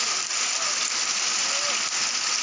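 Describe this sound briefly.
Heavy rain pouring steadily, a downpour hard enough to flood the street, heard as an even, unbroken hiss.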